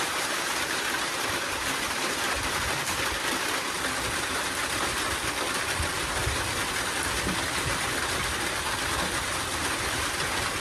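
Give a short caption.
Steady rain falling, an even hiss with no break.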